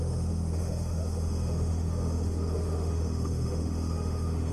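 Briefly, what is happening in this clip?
Boat's engine droning steadily, heard underwater, a deep even hum with water rushing past the microphone.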